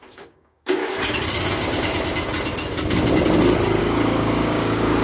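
John Deere Sabre riding mower engine turned over by its electric starter about half a second in, catching quickly and settling into steady running. It starts right up now that a cracked fuel hose to the fuel pump's diaphragm, which was leaking vacuum, has been replaced.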